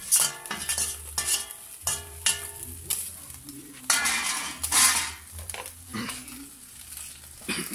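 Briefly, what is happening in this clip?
Metal spoon scraping and clinking against a sauce-coated metal pan, with repeated clatters of cookware as sauce is scraped into a pot.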